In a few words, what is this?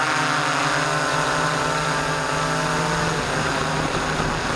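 drone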